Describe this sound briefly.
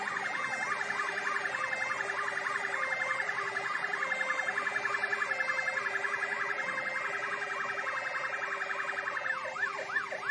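Several fire-engine sirens sounding at once: fast rising-and-falling wails layered over a two-tone hi-lo siren.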